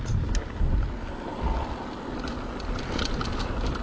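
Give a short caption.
Mountain bike rolling down a dirt trail: tyres crunching over dry ground, with many short clicks and rattles from the bike over bumps, under the low rumble of wind on the action camera's microphone.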